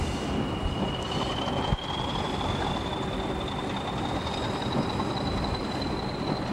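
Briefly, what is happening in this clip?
Diesel-hauled passenger train running close by, its steady rumble carrying a high whistle that slowly falls in pitch, holds.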